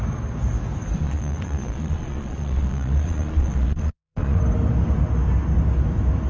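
Steady low outdoor background rumble of the kind road traffic makes, with a thin steady high whine above it; the sound drops out completely for a split second about four seconds in.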